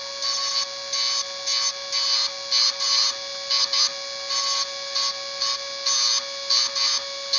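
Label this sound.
belt grinder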